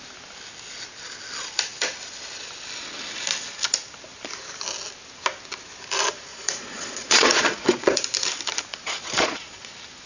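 Blue painter's masking tape being peeled off a painted plastic dome: scattered short ripping and crinkling sounds, busiest about two-thirds of the way through.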